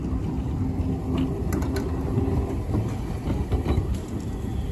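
Streetcar rolling past on snowy track with a low rumble and a steady hum. A scattering of sharp clicks and knocks from the wheels and rails comes from about one and a half seconds in.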